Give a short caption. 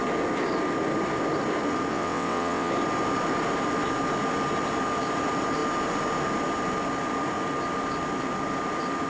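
R32 subway car running through a tunnel, heard from inside the front car: a steady rumble of wheels on rail with a constant high whine.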